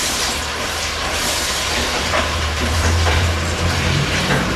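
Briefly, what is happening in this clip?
Food sizzling in a pan on the stove as it is stirred, over a low steady hum.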